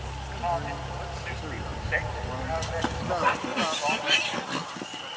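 Voices in the background, then a horse's hoofbeats on grass as it sets off from the start box, with a low rumble that stops about three and a half seconds in. A steady high tone begins near the end.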